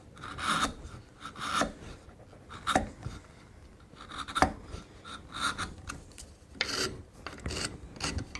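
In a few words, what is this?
chisel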